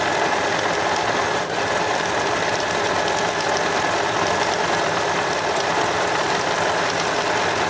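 Janome DC 4030 computerized sewing machine running steadily, its needle stitching a dense decorative satin-stitch pattern stretched to five times its normal length.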